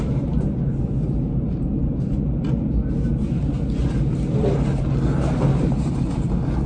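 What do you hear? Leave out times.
A steady low mechanical hum at one unchanging pitch, with a rumble beneath it and a few faint clicks on top.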